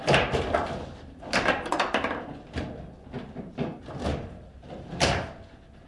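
Table football in play: a run of sharp, irregular knocks and clacks as the figures on the rods strike the ball and the rods bang against the table. The loudest knock comes near the end.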